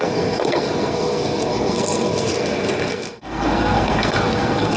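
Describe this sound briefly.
A bunch of keys jangling and clinking in short bursts with a few sharp clicks: the keys for the e-bike's battery locks being handled.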